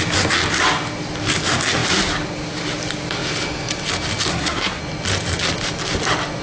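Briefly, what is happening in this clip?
Knife cutting hard day-old bread into cubes on a plastic cutting board: irregular short scraping strokes through the dry crust, in small clusters with brief pauses.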